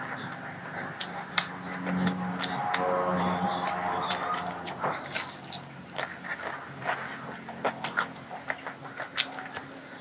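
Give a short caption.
Close-up crunching and chewing of a crisp fried snack, with sharp bite crunches scattered irregularly throughout.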